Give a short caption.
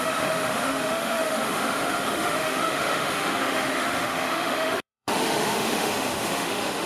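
Luzun self-loading concrete mixer's diesel engine and hydraulics working as it drives and loads with its front bucket: a loud, steady machine noise with a constant whining tone.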